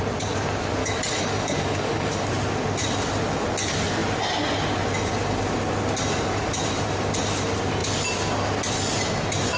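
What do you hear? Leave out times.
A metal ladle clinking and scraping against steel soup pots and a porcelain bowl as broth is ladled out, with many short, irregularly spaced clinks over a steady background hum.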